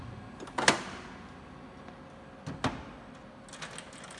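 A plastic bean hopper is set back onto a bean-to-cup coffee machine. There is a sharp knock about half a second in, the loudest, another knock about two and a half seconds in, and a few lighter clicks near the end as the catch on top is worked.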